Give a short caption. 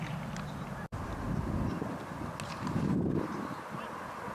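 Open-air ambience at a cricket ground.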